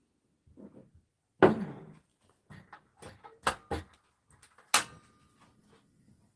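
A metal spoon and ladle clatter loudly, then a portable butane cassette stove's igniter knob clicks three times, catching on the third, after which the burner runs with a faint steady low rush of flame.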